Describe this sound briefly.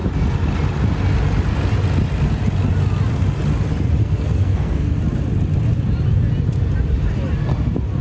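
Slow-moving parade vehicles' engines, a tractor and pickup trucks, running with a steady low rumble, with spectators' voices mixed in.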